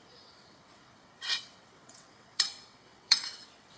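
Metal spoon and fork clinking against a ceramic plate while scooping rice: three sharp clinks with a short ring, the first a little longer, like a scrape.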